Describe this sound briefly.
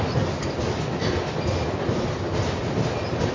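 Steady rumble of a moving passenger train's wheels on the rails, heard from aboard the train, with a dense run of small clicks and rattles throughout.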